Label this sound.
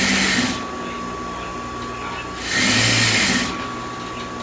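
sewing machine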